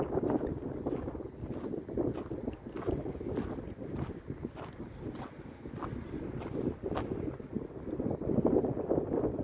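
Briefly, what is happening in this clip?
Wind buffeting the microphone in uneven gusts.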